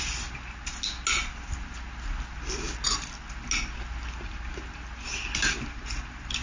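Metal spoon and fork clinking and scraping against a plate while eating, in scattered separate clicks, over a low steady hum.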